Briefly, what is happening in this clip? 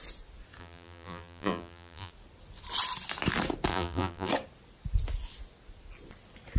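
Hands handling and opening small plastic containers: squeezing a soft plastic bottle and working the lids, giving irregular bursts of crinkly rustling and clicks with quiet gaps between.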